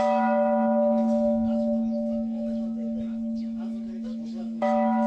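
Large hanging temple bell struck twice, about five seconds apart. Each strike rings on with several steady tones over the bell's deep, unbroken hum.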